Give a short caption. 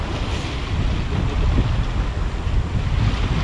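Wind buffeting the microphone in gusts, over the steady wash of sea waves on the shore.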